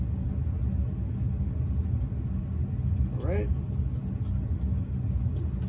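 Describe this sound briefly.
Steady low rumble of laboratory ventilation, typical of a running fume hood.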